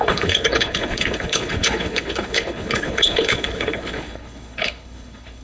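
Mini milling machine's table handwheel being cranked: the leadscrew and handwheel make a rapid clatter of small clicks, which stops about four seconds in. One sharper click comes about a second later.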